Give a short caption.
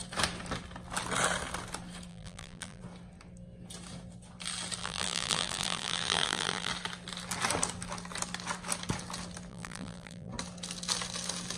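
Hands in nitrile gloves working dry spice rub into a raw pig leg on a wire rack over parchment paper.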